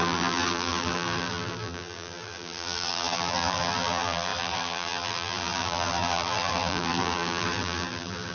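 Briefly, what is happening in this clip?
Small waves breaking and washing up the sand at the shoreline.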